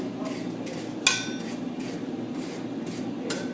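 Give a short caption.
Blacksmith's hammer striking iron on an anvil.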